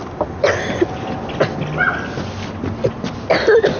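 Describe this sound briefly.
A child coughing in a string of short bursts, with coins clinking as they drop into an open guitar case.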